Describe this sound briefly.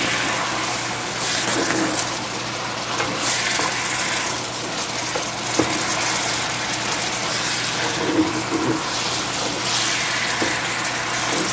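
Soy sauce, fish and sliced onion simmering in a frying pan.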